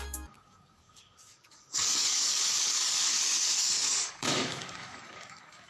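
Diwali rocket firework taped to a toy car, burning with a loud steady hiss for about two seconds. It ends in a single sharp bang, and a fainter hiss dies away after it.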